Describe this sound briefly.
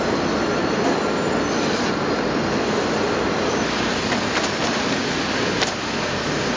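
Automated oil-filter production machinery running steadily.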